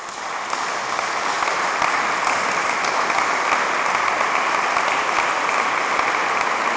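Audience applauding at the end of a solo violin piece, swelling over the first couple of seconds and then holding steady.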